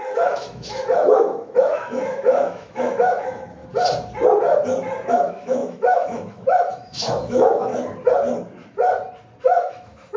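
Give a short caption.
Many dogs barking over one another without pause in a shelter kennel block.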